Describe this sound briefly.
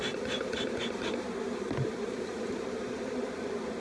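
Honeybees buzzing in a steady hum around an open hive.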